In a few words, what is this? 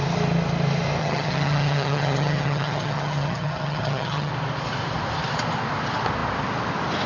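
vehicle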